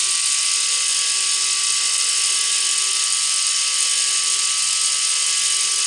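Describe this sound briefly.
Small K'nex electric motor driving the plastic gears of a toy chair swing ride, a steady high-pitched whirring with several held tones.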